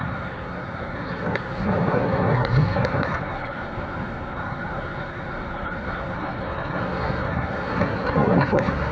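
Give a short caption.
Single-engine light aircraft's piston engine running steadily, heard inside the cockpit with a low hum and rushing air.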